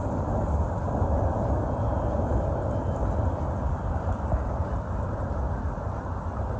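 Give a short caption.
Insects chirring steadily in a high, even note over a low, even rumble, with a few sharp clicks at intervals.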